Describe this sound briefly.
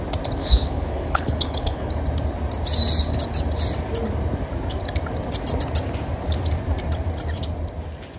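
Mice squeaking and scratching: a rapid, irregular run of thin high squeaks and clicks.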